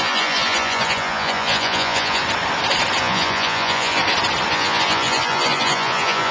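Footsteps tapping on a concrete sidewalk in a steady walking rhythm, over the continuous noise of city street traffic.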